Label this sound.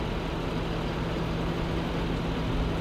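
tractor engine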